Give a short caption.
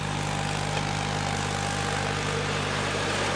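Garden tractor engine running steadily while its rear PTO drives a Mott flail mower through brush and weeds.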